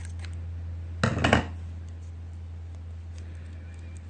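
Hands handling a small DC motor wrapped in electrical tape: a few light clicks, then one brief scratchy rustle about a second in, over a low steady hum.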